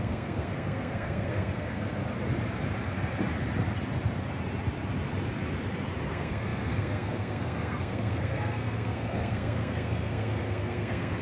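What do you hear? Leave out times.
Steady low rumble of car engines idling and pulling away slowly in traffic, with indistinct voices in the background.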